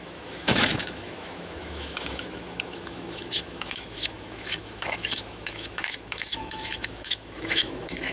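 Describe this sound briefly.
Hands stretching and pulling a stringy slime in a plastic bowl, with scattered sharp clicks and pops.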